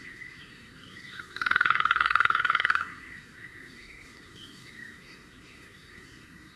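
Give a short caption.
Woodpecker drumming.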